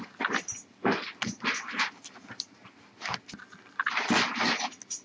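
Trading cards being handled by hand: soft irregular rustles and light clicks of card stock, with the loudest cluster about four and a half seconds in.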